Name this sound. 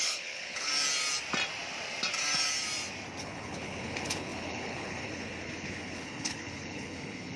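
metal scraping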